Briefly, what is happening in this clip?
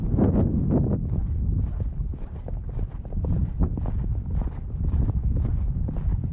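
Hoofbeats of a ridden endurance horse moving along a sandy trail, a steady run of quick, even knocks over a low rumble.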